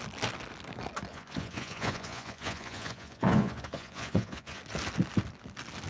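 Plastic packaging crinkling and rustling as it is handled, with scattered small knocks and one heavier thump about three seconds in.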